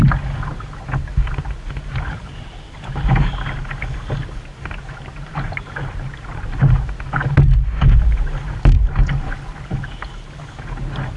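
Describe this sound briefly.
Choppy lake water slapping and knocking against a canoe's hull at the waterline, with a low rumble and many sharp knocks.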